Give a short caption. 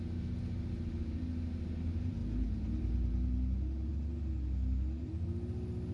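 ADL Trident 2 double-decker bus's diesel engine heard from inside the lower-deck cabin. It hums loud and low, its note rising and falling several times as the bus accelerates and eases off.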